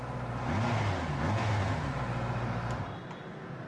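Honda CB650R's inline-four engine idling through its stock exhaust, running fairly smooth and quiet. It is revved briefly twice about a second in, and the engine drone drops away about three seconds in, as if switched off.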